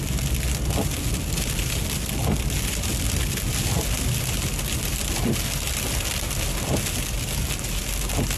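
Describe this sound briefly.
Steady low road and engine rumble inside a moving car, with irregular sharp ticks of sleet pellets striking the windshield and roof.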